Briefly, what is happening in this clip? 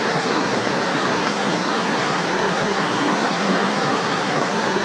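Steady rush of river water running over rocks.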